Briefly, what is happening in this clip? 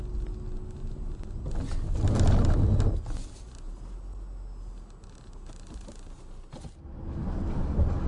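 Vehicle noise from several dashcam clips in turn. Traffic noise fades into a quiet stretch with a few clicks.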